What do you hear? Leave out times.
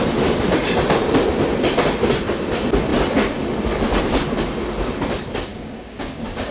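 Passenger train running, heard from an open coach door: a steady rumble with the clickety-clack of wheels over rail joints.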